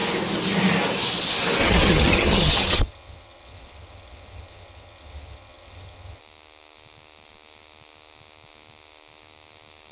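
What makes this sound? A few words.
electrical hum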